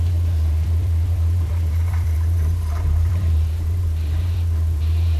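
Steady low hum from a bass boat's bow-mounted electric trolling motor. A faint higher hiss comes and goes in the last two seconds.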